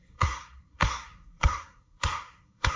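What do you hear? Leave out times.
An axe chopping wood.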